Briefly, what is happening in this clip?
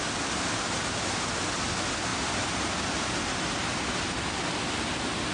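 Waterfall pouring into its plunge pool.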